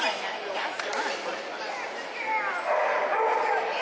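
A dog barking, loudest in the last second or so, over a background of people talking.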